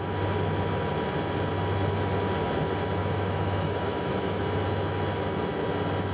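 Aérospatiale Alouette III helicopter's Turbomeca Artouste turboshaft running with a high steady turbine whine over rotor noise as the helicopter lifts off its skids into a hover.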